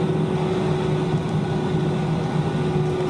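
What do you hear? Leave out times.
Airbus A320's IAE V2500 turbofan engines at idle thrust while taxiing, heard from inside the cabin over the wing. A steady hum with a constant whine, mixed with cabin air noise.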